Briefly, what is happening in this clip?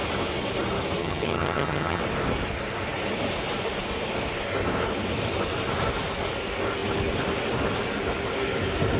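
Heavy diesel road-construction machinery running steadily.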